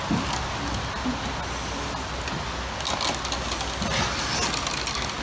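Soaked buff willow rods rubbing and clicking against each other as a rod is woven in and out around upright stakes: soft rustling with light clicks, and a sharper scrape about three seconds in.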